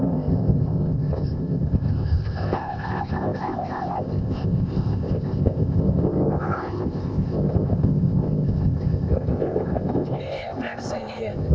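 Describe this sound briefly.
Wind buffeting the phone's microphone: a loud, steady low rumble with no breaks.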